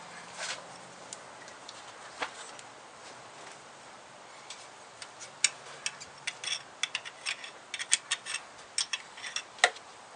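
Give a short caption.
Screwdriver tip scraping and picking old RTV sealant off the valve-cover sealing surface of a 1.8T cylinder head: irregular runs of sharp metal clicks and scratches.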